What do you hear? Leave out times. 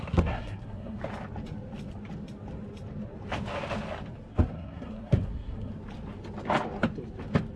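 A fishing boat's engine idling with a steady low hum, under several sharp thumps and knocks on the boat and a few short rushes of noise.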